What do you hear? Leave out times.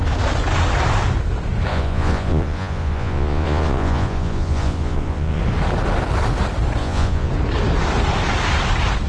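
Wind buffeting the GoPro Hero8's microphone in a steady low rumble while skiing fast.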